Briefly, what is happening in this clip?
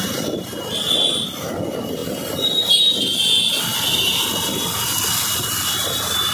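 Several motorcycles riding along together, their engines running under a steady low rumble of wind on the microphone from the moving bike; short high-pitched tones come and go over it.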